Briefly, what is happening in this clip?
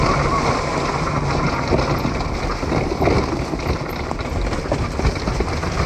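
Homemade electric dirt bike being ridden over dirt and leaf-covered trail: a steady rush of wind on the microphone and tyre and chassis noise, with no engine sound.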